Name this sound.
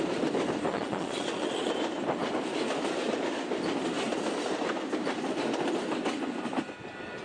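passenger train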